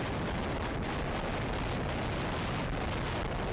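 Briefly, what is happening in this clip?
Loud, steady wind rushing over a bicycle-mounted action camera's microphone as the bike rides along the road.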